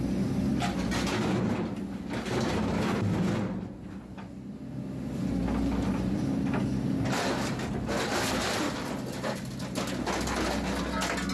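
Excavator's engine and hydraulics running steadily while its scrap shear attachment grabs and cuts metal roo bars, with repeated metallic clanks and knocks. There is a quieter lull around four to five seconds in before the clanking picks up again.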